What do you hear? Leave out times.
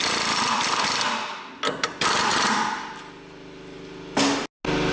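Pneumatic air hammer running in bursts.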